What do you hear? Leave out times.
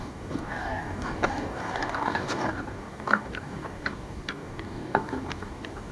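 Scattered small metallic clicks and rattles of a coiled cable bicycle lock and its key as the cable is threaded through the frame and rear wheel and fastened.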